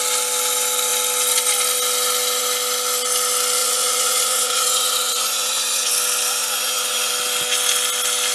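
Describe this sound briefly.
Langmuir Crossfire Pro CNC plasma table with a Razorcut 45CNC torch cutting steel plate: a steady hiss from the plasma arc, with the gantry motors whining up in pitch, holding and dropping again as the torch moves.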